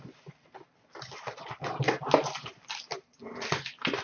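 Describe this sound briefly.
A cardboard hobby box of trading cards being torn open and its packs handled.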